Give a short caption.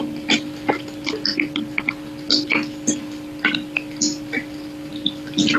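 Young otter chewing on a raw catfish: an irregular run of short wet clicks and crunches as it bites and works the fish, over a faint steady hum.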